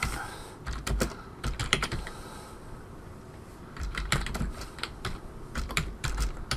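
Typing on a computer keyboard: keystrokes in short, irregular runs as a word is typed out.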